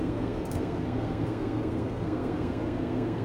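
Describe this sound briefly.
Steady exhibition-hall background din with a constant low hum, and a few faint ticks.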